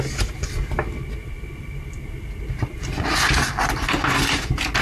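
A picture book's paper page being turned: quiet at first, then a rustle with a few sharp flaps from about three seconds in.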